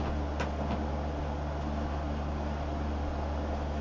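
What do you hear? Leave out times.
Steady low hum with an even hiss underneath: constant room background noise. A few faint clicks.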